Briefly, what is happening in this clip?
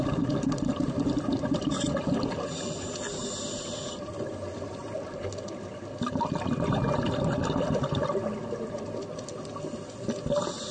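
Scuba regulator breathing underwater: a short hiss of inhaled air.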